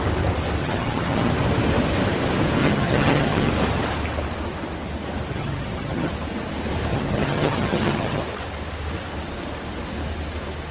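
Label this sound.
sea waves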